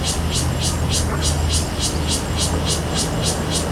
都蘭村, Donghe Township - Cicadas and Frogs
Cicadas sound, Frogs sound, Traffic Sound
Zoom H2n MS+ XY